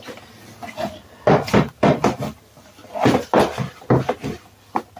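A clear plastic storage drawer being handled and wiped out on a wooden table: a run of knocks, rubs and scrapes of plastic, in two bursts about a second and a half and three seconds in.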